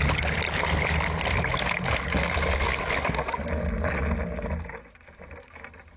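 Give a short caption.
Sightseeing boat's engine and propeller noise heard underwater, a loud steady rumble and churn mixed with gurgling water around the camera.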